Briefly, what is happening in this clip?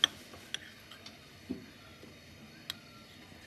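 Metal spoon stirring a dry flour mix in a bowl, clicking against the bowl's side at irregular moments.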